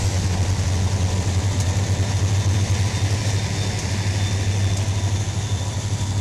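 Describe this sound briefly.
Kansas & Oklahoma Railroad diesel locomotives passing close by with a steady low engine drone.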